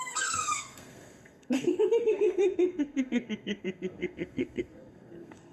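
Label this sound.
laughter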